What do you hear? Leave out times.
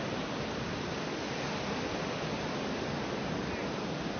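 Small surf breaking and washing up a sandy beach: a steady rushing wash with no single wave crash standing out.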